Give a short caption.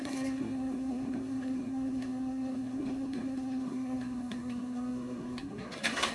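Digger derrick truck's engine running steadily to drive the hydraulic earth auger.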